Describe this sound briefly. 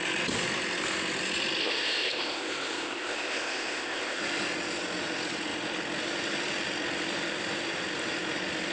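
An engine running steadily at low revs.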